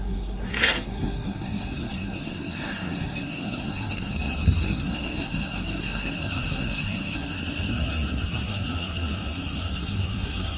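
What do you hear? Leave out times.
London Northwestern Railway Class 350 Desiro electric multiple unit pulling away and accelerating.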